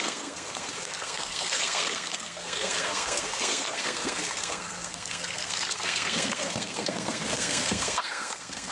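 Ocean water splashing and sloshing around a canoe, a continuous wash of water with scattered sharper splashes.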